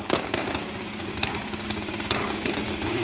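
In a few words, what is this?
race car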